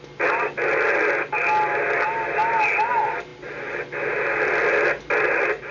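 Yaesu FT-991A transceiver's speaker putting out HF band static in lower sideband, a steady hiss with short drop-outs as memory channels are stepped through. A wavering whistle of a signal comes through about two to three seconds in.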